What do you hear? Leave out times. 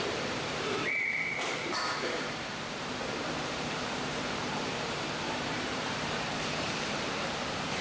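Steady loud rushing noise of a roller hockey rink.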